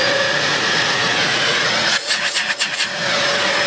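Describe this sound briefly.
Brand-new Princess Jet Vac floating bagless cylinder vacuum cleaner switched on for the first time.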